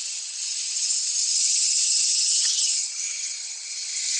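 Gas hissing out of a bottle of cloudy fizzy drink as its cap is eased open, in two long surges, the second building near the end.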